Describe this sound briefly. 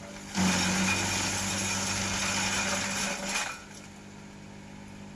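Kelani Komposta KK100 compost shredder's motor running with a steady hum while gliricidia branches are fed in. Each feed brings a loud burst of chopping and shredding.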